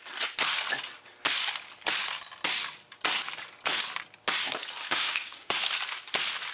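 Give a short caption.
Clattering, cracking and scraping of a smashed Compaq Presario F500 laptop's motherboard, heatsink and broken casing being pried and pulled apart by hand to free the processor: a dense run of irregular clicks and knocks.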